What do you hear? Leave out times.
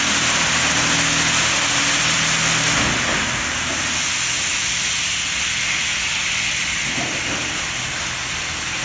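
Oasis Typhoon touchless car wash spraying a car at high pressure: a loud, steady hiss of water jets with a low pump hum underneath.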